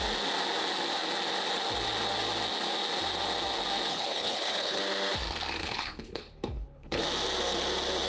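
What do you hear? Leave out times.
Magic Bullet personal blender running, blending fruit and ice into a smoothie.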